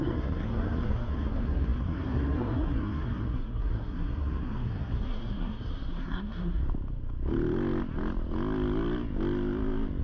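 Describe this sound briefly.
Off-road race motorcycle engine revving up and down continuously under hard riding, its pitch climbing and dropping again and again as the throttle is worked and gears change.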